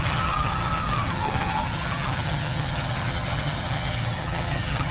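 Off-road 4x4 running under load while being winched up a rocky bank, a steady low rumble throughout. A thin whine dips and rises again in pitch during the first two seconds.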